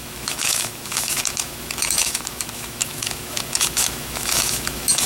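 Plastic Rubik's Cube layers twisted by hand through the middle-layer edge-insertion algorithm: a string of about eight quick turns, each a short clack and scrape of the pieces.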